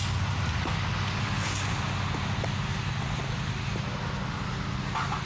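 A lawn mower engine running steadily, a low even drone, with a few light clicks and two short rustles over it.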